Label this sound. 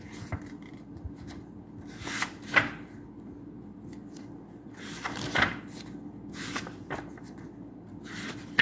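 book pages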